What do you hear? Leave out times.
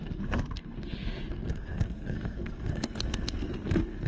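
Mountain bike ridden over a rough dirt and gravel track. Knobby tyres rumble continuously, wind buffets the microphone, and frequent short clicks and rattles come from the bumps.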